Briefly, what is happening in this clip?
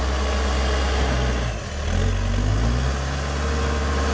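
Case 590 Super M backhoe's diesel engine running, its pitch rising and falling as the machine is worked.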